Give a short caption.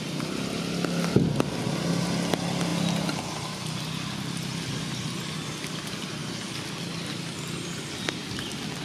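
Steady light rain pattering on foliage, with scattered drips ticking on leaves.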